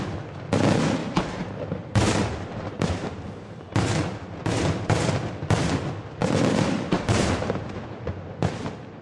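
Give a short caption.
Daytime fireworks.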